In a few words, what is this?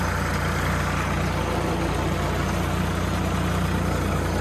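tractor engine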